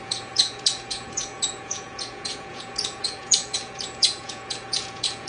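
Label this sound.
laser handpiece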